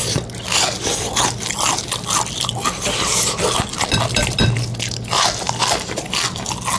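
Close-miked chewing of crispy deep-fried battered shrimp: irregular crunching bites throughout.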